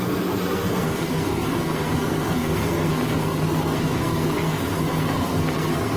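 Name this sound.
motor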